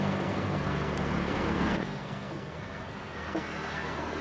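A steady low engine hum, like a motor vehicle idling, that cuts off abruptly about two seconds in. Quieter background noise follows, with a single light click.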